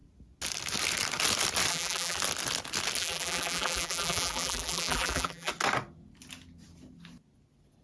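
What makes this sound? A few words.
handling noise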